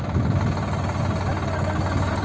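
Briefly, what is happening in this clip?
Sonalika tractor's diesel engine running steadily at idle.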